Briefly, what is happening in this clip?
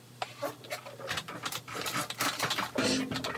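Grizzly G0463 milling machine's heavy base being levered with a steel pry bar and shoved across an OSB-topped wooden stand: irregular scrapes, clicks and knocks.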